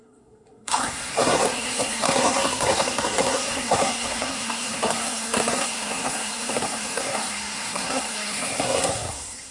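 Electric hand mixer switched on about a second in, its motor running steadily while the beaters whirr through thick cream cheese frosting and clatter against a glass bowl; it stops near the end.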